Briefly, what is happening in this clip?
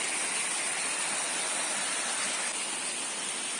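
A small waterfall and creek rushing steadily over rock slabs.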